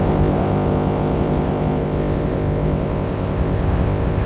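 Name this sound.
train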